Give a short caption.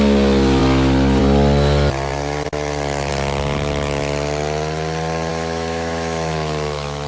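Kawasaki KLX110 pit bike's small single-cylinder four-stroke engine running at high revs with its rear wheel spinning, the pitch rising and falling slightly.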